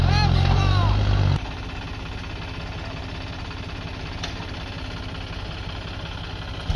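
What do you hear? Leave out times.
John Deere tractor's diesel engine running under load as it pulls a trolley full of sand, its pitch shifting now and then.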